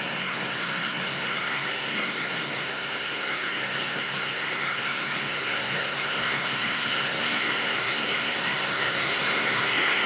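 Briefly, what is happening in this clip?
OO-gauge model trains running on the layout.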